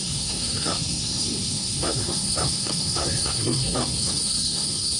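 Steady high-pitched insect chorus, with a hand-held catfish croaking in several short grunts through the middle.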